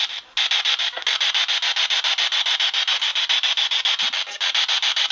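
Handheld spirit box radio sweeping rapidly through stations, played through a small speaker: a fast, even chopping of static hiss, about ten pulses a second, briefly cutting out about half a second in.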